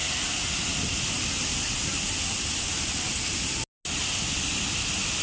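A large waterfall crashing down onto rocks and pool: a dense, steady rush of water. The sound cuts out to silence for a split second about three and a half seconds in, then resumes.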